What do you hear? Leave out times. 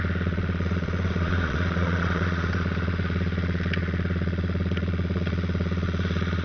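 Motorcycle engine idling steadily.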